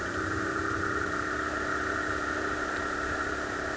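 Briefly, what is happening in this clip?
Bashan 250 ATV engine running at riding speed along a dirt track, with a constant low rumble.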